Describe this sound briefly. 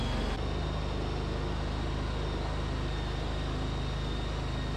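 Stand-on mini skid steer's engine running steadily right after a cold start in near-freezing weather, with a thin high whine over the engine note.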